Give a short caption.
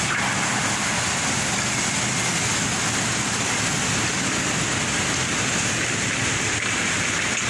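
Steady rushing noise of coal pouring from a shiploader's conveyor spout into a ship's steel cargo hold, with a low machinery hum beneath it.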